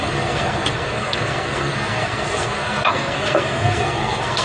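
Steady rushing of a gas stove burner under a wok of simmering soup, with two sharp clicks about three seconds in and a faint rising whine near the end.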